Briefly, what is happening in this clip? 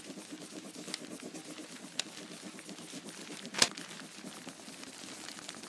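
A low, steady hum under faint crackling.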